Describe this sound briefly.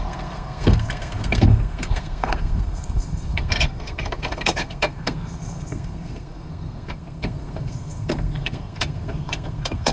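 Scattered clicks and knocks of hand tools and small parts being handled during hands-on car repair work.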